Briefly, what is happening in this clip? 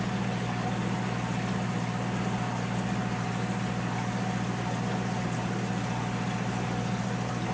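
Aquarium pump running with a steady, even hum, with water bubbling in the tank.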